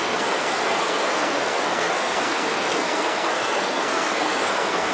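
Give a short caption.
Small river flowing over a shallow, stony bed: a steady rush of running water with no breaks.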